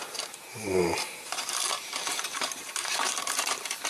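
Small clicks and rustles of fingers handling a small diecast model car body, the sharpest click about three seconds in, with a brief murmured hum from the man about a second in.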